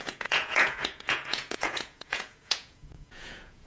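Scattered hand claps, a dozen or so at an irregular pace, dying away after about three seconds.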